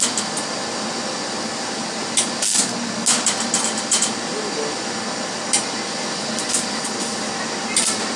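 Electric welding arc striking on a steel go-kart frame in short, separate crackles that bunch together near the end, over a steady hum.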